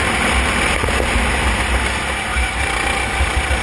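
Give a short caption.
Racing kart engine heard from on board, running under load with its pitch rising and falling as the throttle opens and closes through the corners. A few short thumps cut through.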